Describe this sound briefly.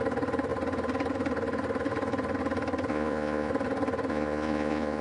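Hydraulic press running with a steady, loud pump hum as the ram pushes a perforated plate down into a steel cylinder. Later a crackling, hissing noise joins as the contents are squeezed and liquid is forced out around the ram.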